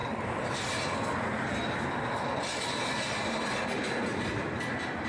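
Steady rumble of road traffic, with cars and a lorry passing on the main road and a car pulling away close by.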